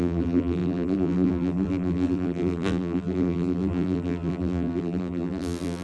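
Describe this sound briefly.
Glass electric kettle at a rolling boil, a steady low rumble of bubbling water.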